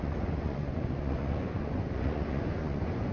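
Steady wind on the microphone on a moving ship's open deck, a low, even rumble mixed with the wash of the sea along the hull.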